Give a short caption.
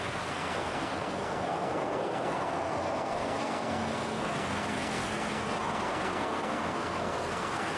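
Eurocopter EC725 Caracal twin-turbine military helicopter hovering low: steady rotor and engine noise, with a thin high whine in the first part.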